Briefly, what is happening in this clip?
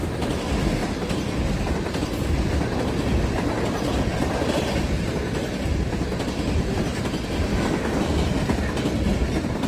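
Freight train cars rolling steadily past at close range: a continuous rumble of steel wheels on the rails with clickety-clack over the rail joints.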